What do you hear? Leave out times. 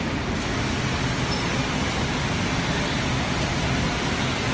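Steady low hum and rush of an MBTA Green Line light-rail train standing at the platform with its doors open, its onboard equipment running.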